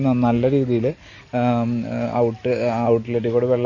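Speech only: a voice talking, with a brief pause about a second in.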